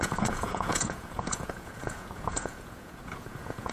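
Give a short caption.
Mountain bike riding over a rocky trail.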